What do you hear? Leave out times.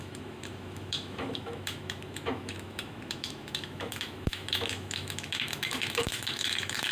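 Mustard seeds popping in hot oil in a small tempering pan.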